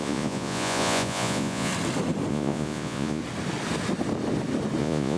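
Surf washing in over shoreline boulders in repeated surges, with wind buffeting the microphone.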